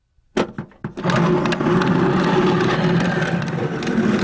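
A couple of knocks, then a big box pushed along the ground: a steady rough scraping and rattling that starts about a second in and keeps going.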